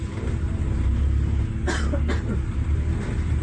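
Outdoor street background: a steady low rumble, with two brief sharp sounds a fraction of a second apart about one and a half seconds in.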